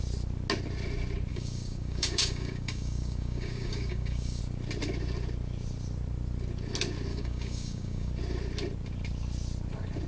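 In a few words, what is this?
sewer camera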